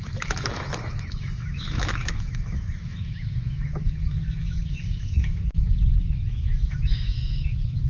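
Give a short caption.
Water splashing and sloshing in a few short bursts, over a steady low rumble.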